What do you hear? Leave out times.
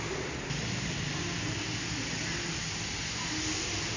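Steady low mechanical hum under a broad hiss, the background din of car wash machinery.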